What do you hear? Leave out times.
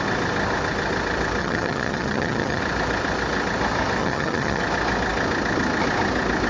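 Steady vehicle engine noise, typical of a car idling while it waits at a closed railway level crossing.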